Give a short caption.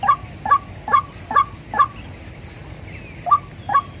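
White-breasted waterhen calling.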